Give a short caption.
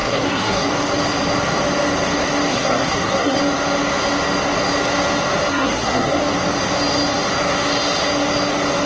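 Boeing 747-400 turbine whine at the stand: a loud, steady whine with several held tones over a rushing noise.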